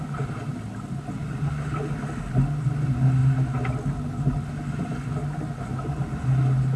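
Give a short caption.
Water rushing and splashing along the hull of a sailboat under way, mixed with wind buffeting the microphone.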